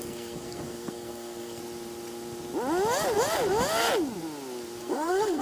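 A motor running with a steady whine, twice revving in quick up-and-down swoops of pitch: once about two and a half seconds in for a second and a half, and again near the end.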